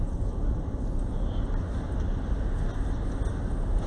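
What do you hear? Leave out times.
Steady low rumble of room noise in a large auditorium, with indistinct murmured conversation in the background.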